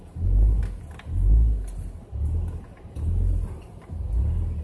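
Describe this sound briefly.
Inside the cab of a 4x4 crawling over a rocky off-road trail.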